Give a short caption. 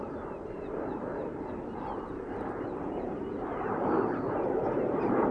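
Jet aircraft rumble, rough and fluctuating, growing steadily louder as the aircraft approaches.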